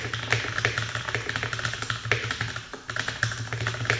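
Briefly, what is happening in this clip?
Continuous fast typing on an NJ68 mechanical keyboard with lubed JWK (Jwick) yellow linear switches on a brass plate, stock stabilizers and Filco keycaps: a dense stream of keystroke clacks, broken by a few brief pauses.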